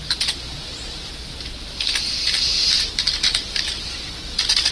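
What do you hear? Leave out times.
Computer keyboard being typed on in irregular bursts of keystrokes with short pauses between them.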